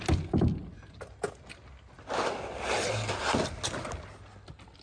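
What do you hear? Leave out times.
Sharp knocks of work on vinyl siding.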